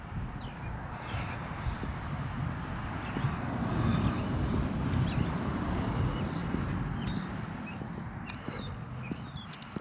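Footsteps of a person walking across asphalt and concrete, with wind rushing over the microphone that swells midway.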